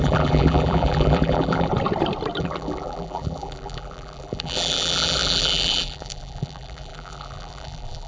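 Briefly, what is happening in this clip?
Scuba diver breathing through a regulator underwater.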